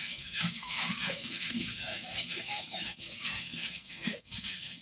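Pot of carapulcra (papa seca stew in red sauce) cooking on a gas stove: a steady hiss with faint soft low pops, fading out near the end.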